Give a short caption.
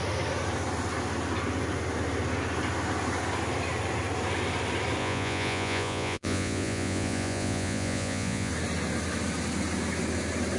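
Tractor-driven corn sheller running at full speed while cobs are fed in and kernels are blown out through its spout: a steady, loud mechanical noise with a low hum underneath.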